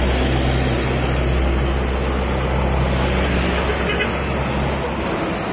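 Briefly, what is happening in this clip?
Road traffic going by: motorcycles and trucks passing, with the low running of heavy truck engines.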